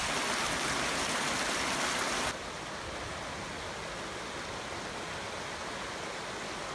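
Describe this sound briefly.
Steady rush of a fast-flowing, rocky river, with no distinct events.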